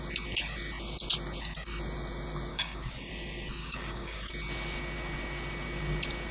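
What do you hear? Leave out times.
Computer keyboard typing: faint, irregular key clicks coming in short quick runs with pauses between.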